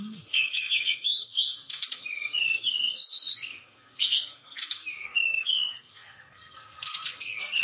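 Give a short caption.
Caged brown-chested jungle flycatcher singing back against another caged flycatcher, a tledekan gunung: fast, busy runs of high chirps and whistled notes, almost without a break.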